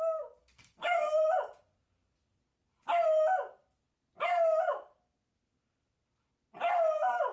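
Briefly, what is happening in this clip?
A beagle baying.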